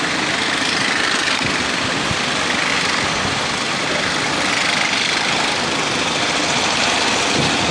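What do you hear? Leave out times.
Steady rush of breaking surf and wind with a low engine drone from fishing boats' motors underneath.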